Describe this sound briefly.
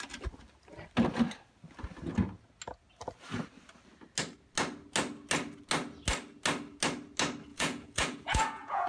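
Hammer striking a steel punch to drive a brake-shoe pivot pin into a tractor's drum brake: scattered metal clinks and knocks.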